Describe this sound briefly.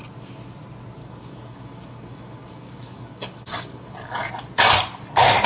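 Red KitchenAid immersion blender puréeing roasted red peppers in its tall beaker.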